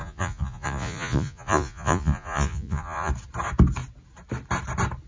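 Staedtler Norica graphite pencil writing on paper: short, irregular scratches and taps of the lead as strokes and note marks are drawn, stopping shortly before the end.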